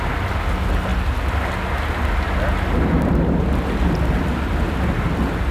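Heavy rain and gale-force wind in a violent thunderstorm, with a roll of thunder rumbling about two and a half seconds in.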